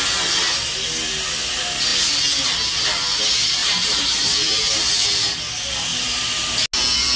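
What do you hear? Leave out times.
Angle grinder grinding metal overhead, its motor pitch sagging and recovering as the disc is pressed on and eased off.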